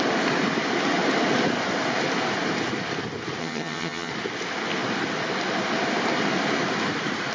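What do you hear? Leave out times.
Fast, high river water rushing through the arches of a stone bridge as whitewater: a steady, even rush of water.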